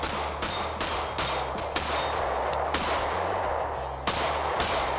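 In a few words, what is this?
pistol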